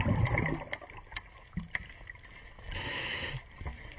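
A scuba diver breathing through a regulator, heard underwater: a loud rush of exhaled bubbles in the first second, then a hissing inhalation about three seconds in, over scattered faint clicks.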